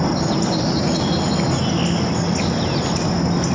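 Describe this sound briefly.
Evening chorus of crickets and other insects, a steady high trilling, with occasional bird chirps.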